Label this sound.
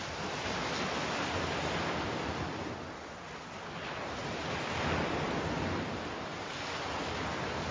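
ocean waves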